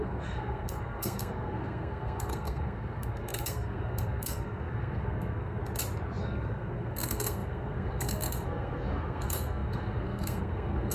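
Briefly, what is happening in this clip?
Steel Gracey curette scaling the teeth of a dental typodont.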